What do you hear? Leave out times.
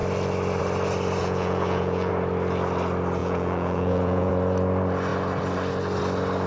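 Honda Civic engine running at steady high revs under load while towing sleds across lake ice.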